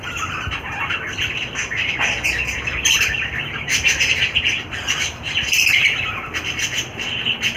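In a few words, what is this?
cockatiel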